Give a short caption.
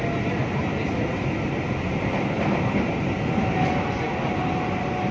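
Interior running noise of a KRL electric commuter train at speed: a steady rumble of wheels on rail and the moving car.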